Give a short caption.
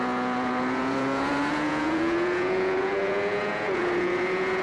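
BMW S1000RR inline-four engine at high revs, heard onboard with wind rush.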